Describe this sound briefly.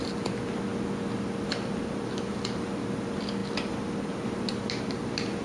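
Small carving knife cutting wood by hand: a scatter of faint, short slicing scrapes and ticks, one small cut at a time, as the head of a little wooden figure is rounded off.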